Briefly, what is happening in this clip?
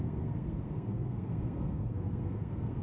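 Steady roar of a Boeing 737-900ER's cabin noise on approach, its CFM56-7B turbofan engines and the airflow over the airframe heard from a seat by the wing, with a faint steady hum running through it.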